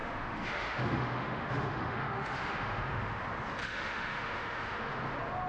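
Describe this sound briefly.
Ice hockey game in play: a steady wash of rink noise with several sharp knocks of stick, puck and boards scattered through it.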